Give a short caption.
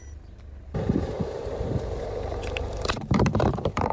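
A car tyre rolls slowly over asphalt, crushing objects in several short takes. There are a few sudden cracks and crunches, and tubes of toothpaste and ketchup burst under the wheel.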